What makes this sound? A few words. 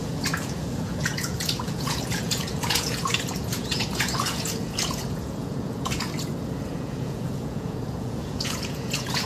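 fish splashing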